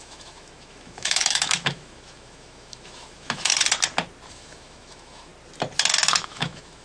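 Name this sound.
ratchet wrench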